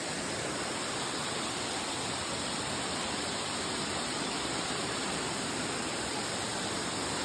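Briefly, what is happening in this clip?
Waterfall rushing over rock ledges.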